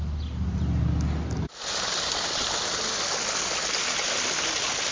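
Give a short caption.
Small mountain stream running fast down a narrow stone-lined channel: a steady rush of water.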